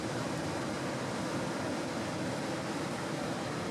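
Ocean surf breaking on the beach: a steady wash of noise with a faint steady hum underneath.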